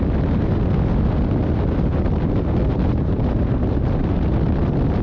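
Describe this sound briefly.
Steady wind noise buffeting the microphone of a motorcycle riding at speed, a dense low rumble with no distinct engine note standing out.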